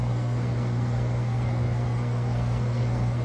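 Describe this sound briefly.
Aquarium equipment, a pump or filter, running with a steady, unbroken low hum over a faint even hiss.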